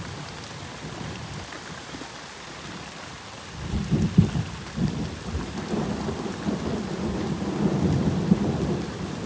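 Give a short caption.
Steady rain falling, with two long rolls of thunder.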